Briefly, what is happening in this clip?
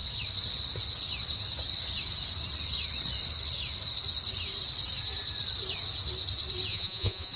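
Steady, high-pitched pulsing insect chorus.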